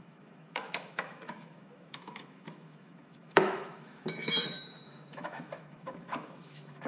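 Metal hand tools clicking and clanking as a wrench works the front fork's pinch bolts. There is a sharp knock a little under three and a half seconds in, followed by a ringing metallic clink, with lighter ticks and clicks before and after.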